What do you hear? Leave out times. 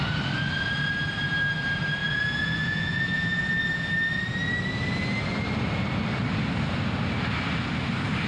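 Boeing 747-400 freighter's four jet engines spooling up for takeoff.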